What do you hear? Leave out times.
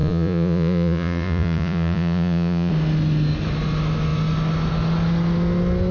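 Triumph Street Triple RS's 765 cc inline three-cylinder engine under way, heard from the rider's seat over wind rush.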